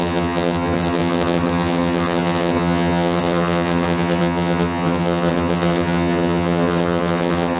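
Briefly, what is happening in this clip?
Boeing 777 twin-engine jet airliner on approach and landing.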